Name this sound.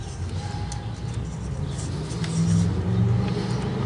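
plastic bag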